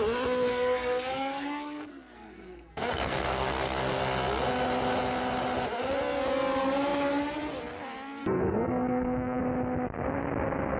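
Honda K-series four-cylinder engines revving repeatedly, pitch climbing and dropping again and again. The sound jumps between recordings twice, and over the last few seconds it is duller and muffled.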